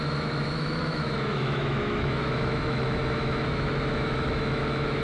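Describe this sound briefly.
Motors and propellers of a radio-controlled aircraft, heard from the camera it carries.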